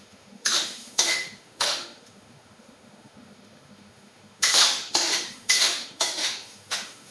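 Metal spatula scraping and knocking against a stainless-steel wok as a stir-fry is stirred: three strokes about half a second apart, a pause of nearly three seconds, then about six quicker strokes. The stirring works freshly added starch slurry into the sauce to thicken it.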